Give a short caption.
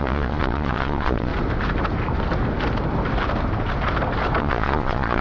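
Loud, steady wind rumbling and crackling on the camera microphone, mixed with rushing water, aboard a Nacra 15 sailing catamaran under way.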